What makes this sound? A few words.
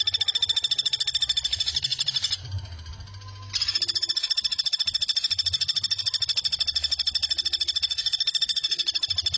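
woodpecker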